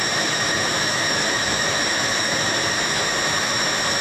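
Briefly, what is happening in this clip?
Electric hand blender running steadily on its lowest speed, puréeing raw liver into batter.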